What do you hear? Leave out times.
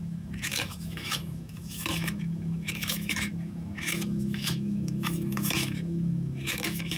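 Photo cards being handled: cards slid off a stack and pressed onto a wall, giving faint, irregular clicks, taps and rustles. A faint low hum runs underneath.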